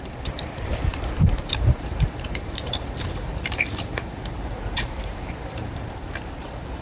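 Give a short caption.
Cat's claws scratching and clicking on tree bark as it climbs the trunk.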